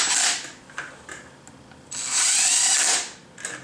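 DeWalt cordless drill/driver spinning clutch pressure plate bolts down in short runs of about a second, each with a rising whine. One run ends just after the start and another comes about two seconds in. Faint clicks in between as the bit is moved from bolt to bolt.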